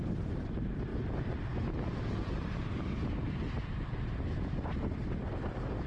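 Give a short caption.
Honda H'ness CB350's air-cooled single-cylinder engine running steadily at highway cruising speed, heard under heavy wind rush on the camera microphone.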